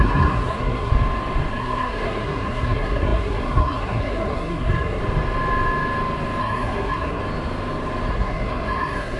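Metro train rumbling, with a few steady whining tones above a low, uneven rumble, heard on an underground platform.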